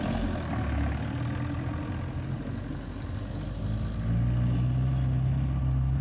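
Old panel van's engine running with a smoky exhaust, then pulling away. From about four seconds in, a louder, steady low engine drone takes over.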